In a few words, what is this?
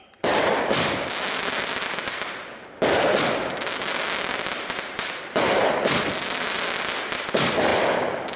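fireworks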